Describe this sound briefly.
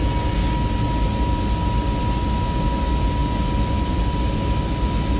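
Airbus A321neo flight deck noise during the climb at climb thrust: a steady rush of airflow and engine rumble, heaviest low down, with a constant high tone above it.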